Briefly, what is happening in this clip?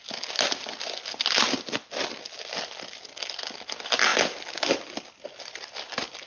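A plastic mailer being torn open by hand and tissue paper crinkling as it is pulled off a small book.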